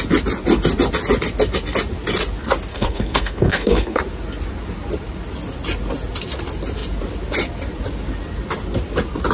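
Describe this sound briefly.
Scissors cutting through paper, trimming off the excess.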